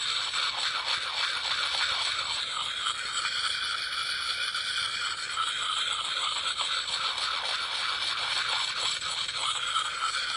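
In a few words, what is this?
axe sharpening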